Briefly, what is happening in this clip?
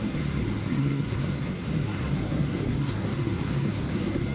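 Speedboat's outboard motors running steadily at cruising speed, a loud, even drone heard from the helm, with a faint steady high whine over it.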